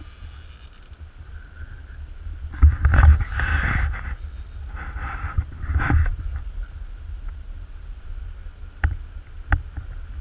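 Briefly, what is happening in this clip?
Wind buffeting an action camera's microphone: a steady low rumble.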